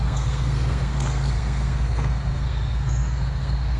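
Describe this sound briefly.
Outdoor ambience: a steady low hum.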